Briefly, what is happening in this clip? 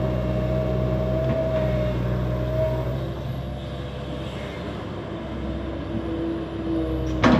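Komatsu PC200 LC excavator's diesel engine running under hydraulic load, its note rising and falling as the arm and bucket work.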